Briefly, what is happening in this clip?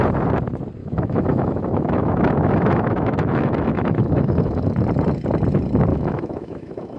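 Motorbikes and a car crossing the steel-plated deck of a suspension bridge, their engines and tyres on the steel plates making a continuous rumble with a crackly edge. Wind buffets the microphone.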